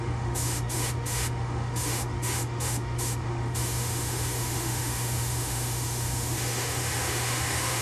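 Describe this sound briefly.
Airbrush spraying paint in short trigger bursts: the air hiss cuts in and out many times in quick succession.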